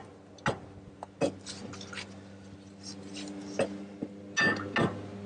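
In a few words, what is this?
axle shaft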